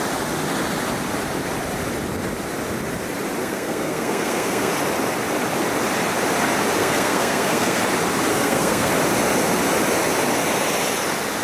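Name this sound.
ocean surf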